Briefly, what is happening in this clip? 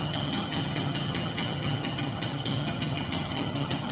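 Yamaha YB 100's single-cylinder two-stroke engine idling steadily, heard close to the exhaust silencer, with a fast, even pulsing.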